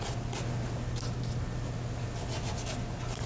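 Wide flat paintbrush stroking acrylic paint across the painting's surface: a few short, soft scratchy brush strokes, faint, over a low steady hum.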